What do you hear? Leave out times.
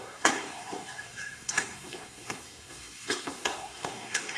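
A flat spatula stirring and scraping scrambled egg (egg bhurji) around a metal kadai, with irregular scrapes against the pan over a light sizzle of frying.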